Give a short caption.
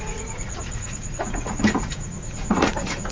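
Turkeys and chickens moving about in a pen.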